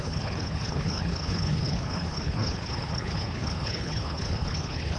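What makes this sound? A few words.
insects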